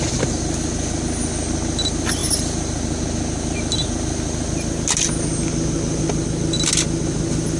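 Three sharp single-lens reflex camera shutter clicks, about two, four and a half and six and a half seconds in, the middle one loudest, over a steady low hum.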